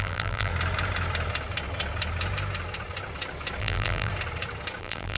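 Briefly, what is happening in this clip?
The engine of a circa-1982 dump truck idling with a steady low rumble.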